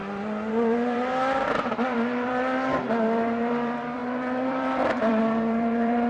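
Rally car engine accelerating hard up through the gears, the pitch climbing and then dropping sharply at three quick upshifts. The engine note levels off and fades near the end as the car pulls away.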